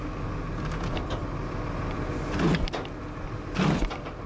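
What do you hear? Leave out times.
Delivery truck's engine running with a steady low hum.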